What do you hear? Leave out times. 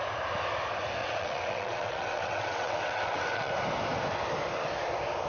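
Airbus A340-300 jet engines running loud on the landing rollout.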